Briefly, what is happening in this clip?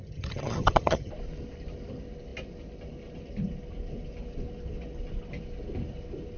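A quick run of sharp knocks and clatter from handling on a fiberglass boat.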